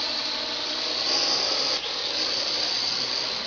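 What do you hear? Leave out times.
A drone's electric motors and propellers whirring loudly in flight, the pitch rising and falling as the motor speed changes.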